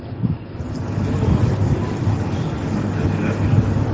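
Steady low-pitched background noise.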